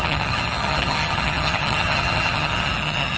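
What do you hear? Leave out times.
A fire truck's engine running steadily at idle, a low hum with a thin high whine over it.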